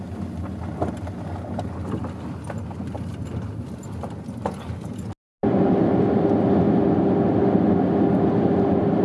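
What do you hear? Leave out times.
Car tyres rolling slowly over a gravel dirt track, heard inside the cabin, with many small stone clicks and ticks.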